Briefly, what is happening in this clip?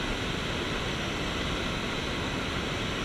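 Steady rushing of the North Fork Skokomish River's white-water rapids.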